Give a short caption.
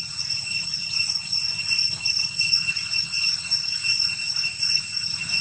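Steady high-pitched buzzing drone of insects, unbroken and even in level, with a few faint short high calls over it.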